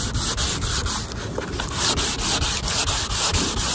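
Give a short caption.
Hand wet-sanding with 400-grit paper on a sanding block over a primed car roof, with steady back-and-forth rubbing and water running from a garden hose. This is block-sanding the primer flat.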